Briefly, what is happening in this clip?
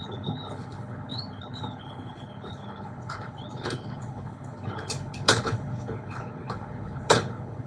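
A stepladder knocking as it is carried and set down on wooden decking: a few sharp knocks.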